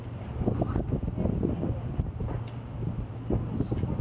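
Wind buffeting the camera's microphone: a loud, gusty low rumble that grows stronger about half a second in.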